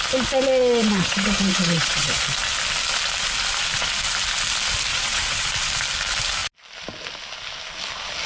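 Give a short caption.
Chayote pieces frying in a wok over a wood fire, a steady sizzling hiss that builds in loudness, cuts off suddenly and starts again a few times.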